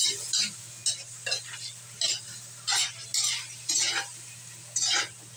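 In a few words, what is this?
wok stirring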